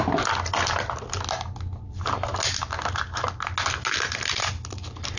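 Thin plastic wrapping crinkling and crackling as a Mini Brands miniature is unwrapped by hand, in two stretches with a short pause about two seconds in.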